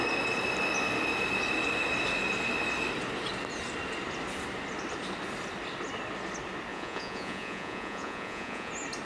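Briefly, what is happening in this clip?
Kawasaki R188 subway train running away along the track, its wheel and motor noise slowly fading.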